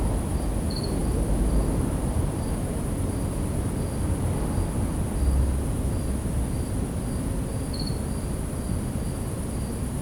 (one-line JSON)
{"title": "Olomouc, Czech Republic - Night at the Dome with cars and crickets", "date": "2012-09-05 22:59:00", "description": "Near the Dome and the street traffic, trams and car on the cobblestones", "latitude": "49.60", "longitude": "17.26", "altitude": "225", "timezone": "Europe/Prague"}